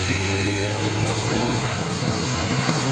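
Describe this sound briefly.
Diesel engine of a heavy UD Trucks dump truck running as the truck drives past, under a steady rush of noise.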